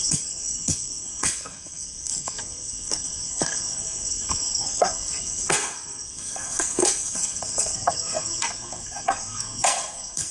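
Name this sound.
bamboo chopping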